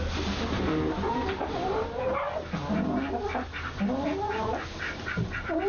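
Chickens clucking and squawking, several calls overlapping. One longer drawn-out call starts near the end.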